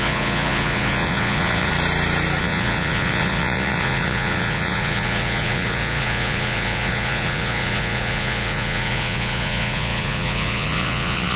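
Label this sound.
rotary tiller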